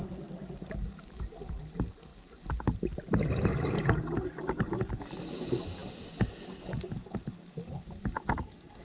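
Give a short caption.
Scuba diver breathing through a regulator underwater.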